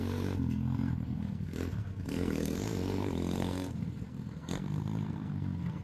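Motorcycle engine of an off-road tricycle revving hard under load, its pitch repeatedly rising and falling.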